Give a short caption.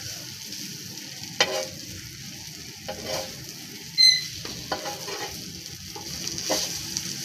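Chicken keema frying on a hot tawa griddle: a steady sizzle under the scrape and clink of a metal spatula stirring and breaking up the mince.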